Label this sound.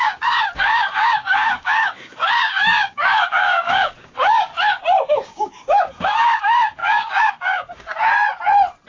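monkey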